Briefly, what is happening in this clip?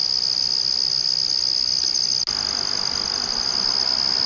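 Steady, unbroken chorus of crickets trilling at a high pitch.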